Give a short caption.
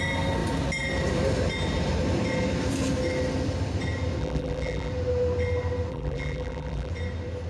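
Amtrak passenger train with bilevel Superliner cars pulling into a station.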